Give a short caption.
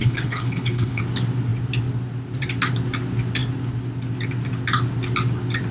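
Computer keyboard typing: irregular key clicks in uneven runs, with a low steady hum underneath.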